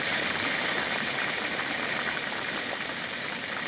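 Whole green chillies deep-frying in a large pot of hot oil: a steady, dense sizzle and crackle of bubbling oil.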